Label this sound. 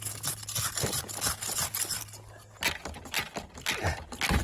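power tool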